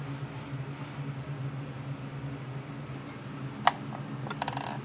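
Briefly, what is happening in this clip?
Ceramic dishes and utensils clinking now and then as small bowls and plates are filled and set on a serving tray, over a steady low kitchen machine hum.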